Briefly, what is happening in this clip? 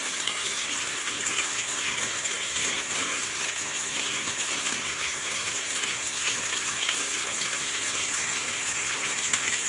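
Marinated seer fish (vanjaram) pieces shallow-frying in oil in a flat pan: a steady sizzling hiss with fine crackles, from the fish's first side before it is turned.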